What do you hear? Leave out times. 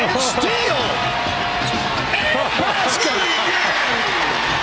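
A basketball being dribbled on a hardwood court, with arena crowd noise and voices in the background.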